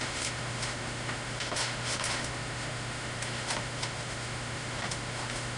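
Irregular light clicks and ticks of hands pressing and fitting an LED light strip along the top of a wall, over a steady low hum.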